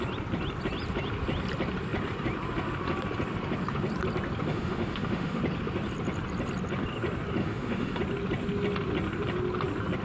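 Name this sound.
birds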